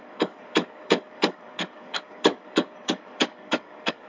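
A steady series of light, sharp taps or ticks, evenly spaced at about three a second, over a faint electrical hum.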